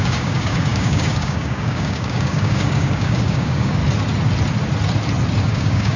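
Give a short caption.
Steady road and engine rumble inside the cabin of a moving RV.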